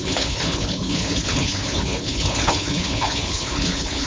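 Minced garlic sizzling in clarified butter in a small frying pan: a steady hiss with a few faint pops.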